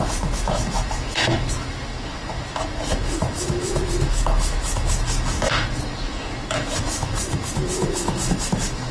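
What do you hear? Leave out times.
A knife scoring a tray of gur papdi into pieces: faint scraping as the blade draws through the soft, still-warm sweet, with irregular clicks and taps as it knocks the metal tray.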